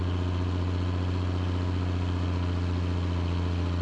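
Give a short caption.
Fendt 512c tractor's diesel engine running hard.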